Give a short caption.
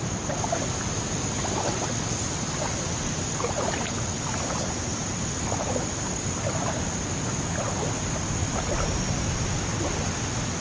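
Steady high-pitched drone of late-summer insects.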